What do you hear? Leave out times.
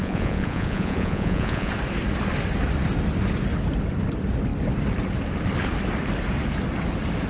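Wind rushing on the microphone over water noise.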